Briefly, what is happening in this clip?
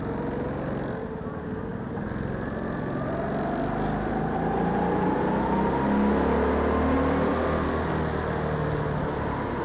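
Go-kart engine heard from onboard, its pitch rising in long glides as the kart accelerates and falling away as it slows for corners, several times over.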